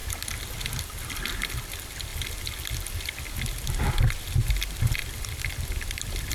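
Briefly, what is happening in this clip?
Muffled underwater rumble of water moving against a camera in its waterproof housing.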